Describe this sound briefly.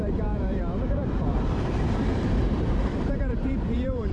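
Long freight train of covered hoppers and tank cars rolling past close by: a steady rumble and clatter of wheels on rail.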